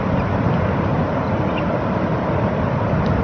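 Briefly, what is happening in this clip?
Steady low outdoor rumble with no clear source, with a few faint short high chirps scattered through it.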